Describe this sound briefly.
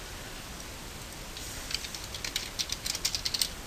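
Typing on a computer keyboard: faint key clicks in irregular bursts, with short pauses between runs of keystrokes.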